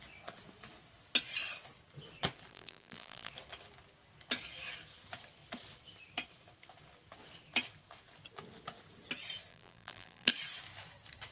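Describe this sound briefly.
Long metal spatula scraping and tapping on a flat iron tawa as a paratha is folded over on it: a run of irregular scrapes and sharp clinks.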